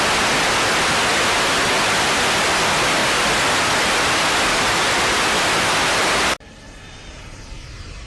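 Loud, even radio static hiss that cuts off suddenly about six and a half seconds in. A much quieter low, rumbling drone follows.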